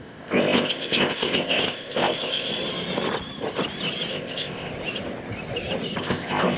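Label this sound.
R/C monster truck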